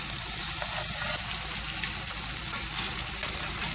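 Chicken breasts sizzling steadily in melted butter in a frying pan, with a few sharp clicks of metal utensils against the pan as a breast is turned over.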